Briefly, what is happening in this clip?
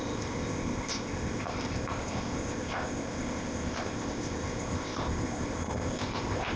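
Green-winged macaw handling a hanging plastic ring-and-bead toy: scattered light clicks and clinks of plastic and chain, irregular and spread throughout, with a few soft thumps.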